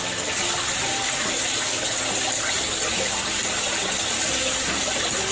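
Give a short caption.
Steady trickle and splash of running water from a garden fish pond's water feature.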